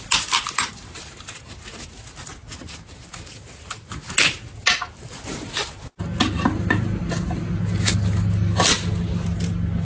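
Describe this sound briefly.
Scattered small metal clicks and taps of pliers working a cotter pin out of a motorcycle's linkage, a few sharper ticks standing out.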